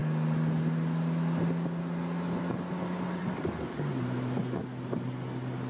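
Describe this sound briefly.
Chevrolet Corvair's air-cooled flat-six engine pulling under way.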